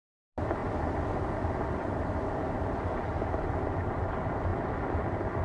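Steady low rumble with a rushing noise from a ferry under way, heard on its open deck. It starts abruptly about half a second in, after a moment of silence.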